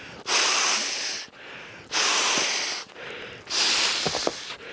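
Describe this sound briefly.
Person inflating a Sea to Summit inflatable sleeping mat by mouth.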